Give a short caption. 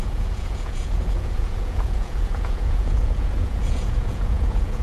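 2009 Nissan Altima Hybrid driving slowly over a dirt and gravel track, heard from outside on the hood: a steady deep rumble of tyres, road and wind.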